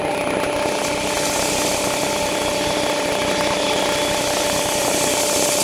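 Wood lathe running with a steady electric hum while an inertia sander on a long hollowing bar sands the inside of a hollowed sycamore vase. A soft sanding hiss comes in about a second in and grows stronger near the end.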